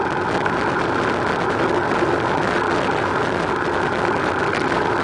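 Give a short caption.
Steady rolling noise of a bicycle riding along a city street, with wind on the camera microphone and a few sharp clicks and rattles from the bike.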